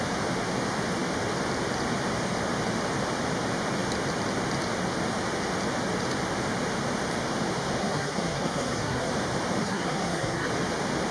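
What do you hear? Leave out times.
Steady, even rushing of a fast-flowing stream or waterfall, with a few faint short calls now and then.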